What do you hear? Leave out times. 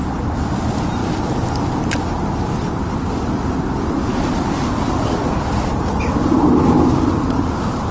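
Steady low rumble of distant road traffic.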